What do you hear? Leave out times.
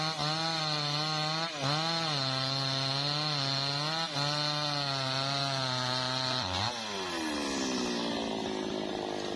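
Maestro MT 6500 two-stroke chainsaw cutting through a teak log at full throttle.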